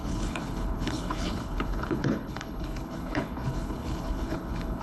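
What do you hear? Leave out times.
Hand screwdriver turning the vial-adjusting screw in the metal body of an old spirit level: small scattered clicks and scrapes of the tip in the screw head.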